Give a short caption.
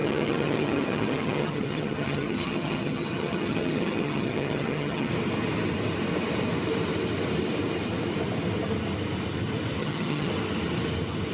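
BB 27300 electric locomotive and VB2N double-deck coaches rolling into the station and braking.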